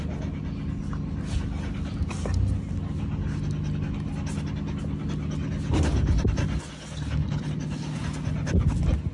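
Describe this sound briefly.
Dog panting close to the microphone over a steady low hum, with scattered clicks and rustles.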